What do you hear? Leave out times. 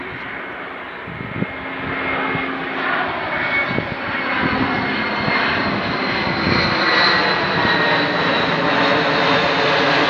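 Airbus A321-200 airliner on landing approach passing low overhead.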